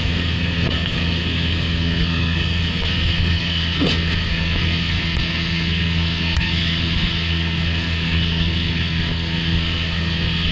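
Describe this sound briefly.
Piper PA-28 single-engine piston aircraft droning steadily in cruise, heard from inside the cabin.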